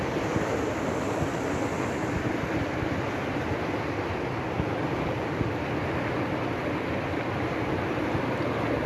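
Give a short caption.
Muddy floodwater rushing down a river channel: a loud, steady rush of water.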